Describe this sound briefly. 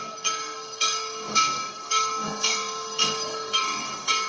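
Steam locomotive No. 734, a 2-8-0 Consolidation, standing under steam on a turntable. It hisses steadily.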